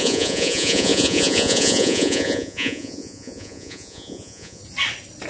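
Water running from a wall tap into a basin for about three seconds, then shut off. A few short toothbrush strokes on teeth follow near the end.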